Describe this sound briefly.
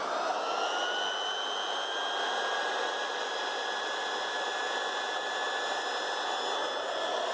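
A 1977 Hitachi power tool's brushed electric motor switched on, spinning up to a steady high whine.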